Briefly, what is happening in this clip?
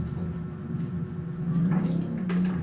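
A wall-mounted electric fan's steady low hum, louder in two swells, with a few sharp small clicks and taps of hands and plates during a meal.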